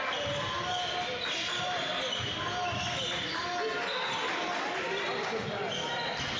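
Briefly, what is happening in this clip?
Basketball game in a gymnasium: a ball bouncing on the hardwood court amid many overlapping voices from players and spectators, echoing in the large hall.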